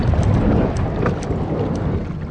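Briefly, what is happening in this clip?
Water sloshing and splashing around a kayak in irregular surges, with sharp knocks against the hull. Wind noise on the microphone runs through it.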